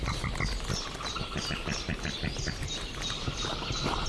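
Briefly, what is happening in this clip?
White-tailed eagle chicks calling: rapid chittering series of high, repeated notes, again and again.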